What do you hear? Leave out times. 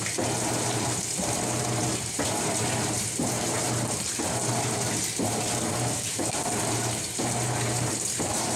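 Maytag MVWX655DW1 top-load washer agitating a load of dish towels in deep water, heard from inside the drum: water sloshing and churning.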